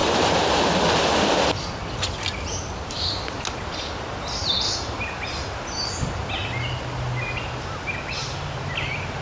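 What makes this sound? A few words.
outdoor ambience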